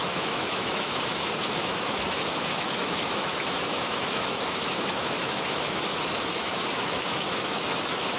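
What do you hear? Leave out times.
Steady rain falling: an even hiss of drops with occasional faint, distinct drop ticks, unchanging throughout.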